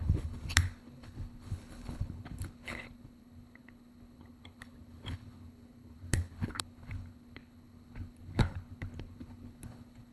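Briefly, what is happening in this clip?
Hands handling a LiPo battery's plugs and wires and 3D-printed plastic body parts: scattered plastic clicks and wire rustles, irregular and faint.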